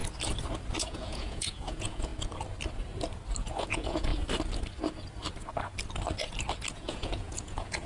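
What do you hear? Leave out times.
Close-miked chewing and crunching of food, with many sharp, irregular wet mouth clicks.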